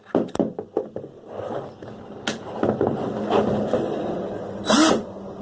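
DeWalt DCD771C2 20V cordless drill/driver run in short trigger pulls on its low speed setting (gear 1), the motor spinning up with a rising whine a few times, the last two near the end about a second apart, over a steady low hum. Sharp handling clicks come near the start.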